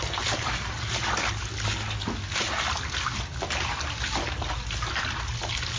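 Hands stirring, rubbing and lifting a basin of wild ground mushrooms in water, making a run of irregular splashes and sloshes while they are washed.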